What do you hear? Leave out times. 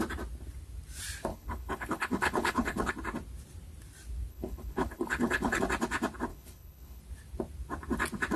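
Rapid scratching as the coating is rubbed off a lottery scratch-off ticket, uncovering the numbers.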